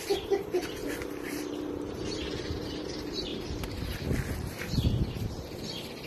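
Birds chirping faintly in short scattered calls over quiet open-air background.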